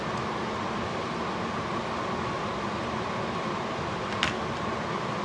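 Steady fan-like hum of a kitchen, with one sharp knock of the wooden spoon against the rim of the stainless-steel sauce pot about four seconds in.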